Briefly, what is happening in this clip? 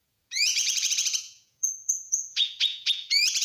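A kinoi leafbird singing in loud, short bursts of fast, high chattering notes separated by brief pauses.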